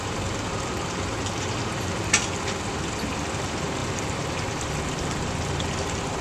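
One sharp metallic clank about two seconds in, over a steady hiss. The clank is the aluminium boat davit knocking as it is unpinned at its quick-release pin and lifted free of its deck socket.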